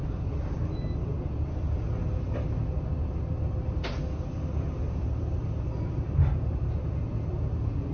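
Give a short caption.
Inside a Scania L94UB city bus: steady engine and road rumble with interior rattles.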